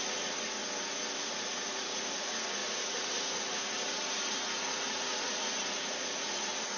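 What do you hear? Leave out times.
Belt grinder motor running steadily with a hum, its abrasive belt hissing against a steel sword blade being ground.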